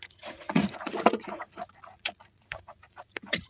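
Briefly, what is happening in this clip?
Irregular clicks, knocks and rustles as fishing handlines are hauled in and handled in a small wooden outrigger boat.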